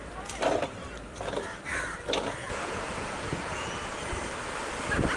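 Beach ambience: a steady low rumble of wind and sea with distant people's voices and a few short calls about a half to two and a half seconds in. Near the end, wind buffeting the microphone and waves breaking at the waterline grow louder.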